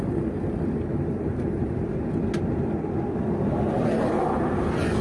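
Steady road and engine noise of a vehicle driving along at a constant speed, with one faint click about two and a half seconds in.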